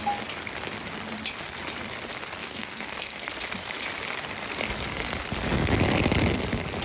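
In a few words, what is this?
rain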